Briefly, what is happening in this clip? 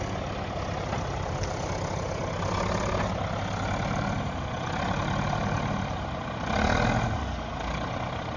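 A chainsaw runs at full throttle cutting into a tree trunk.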